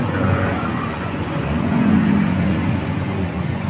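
Steady background noise of passing motor traffic, with a low engine hum swelling about two seconds in.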